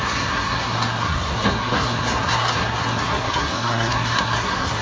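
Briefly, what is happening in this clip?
Hankyu electric train running along the track, heard from inside the front car.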